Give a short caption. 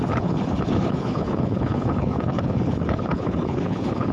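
Steady running noise of a train at speed, heard from its window: wheels rolling on the rails with wind rushing past, and a few faint clicks.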